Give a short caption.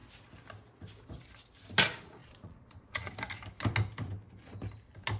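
Metal tools and small steel parts clicking, tapping and knocking against a TH350C transmission valve body casting in scattered, irregular strokes as the detent valve is worked loose.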